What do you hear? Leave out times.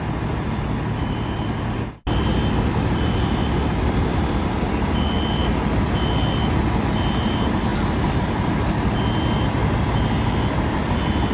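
Steady low rumble of heavy utility trucks and equipment running.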